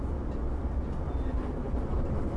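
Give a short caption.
E131-600 series electric train running, heard from inside the car.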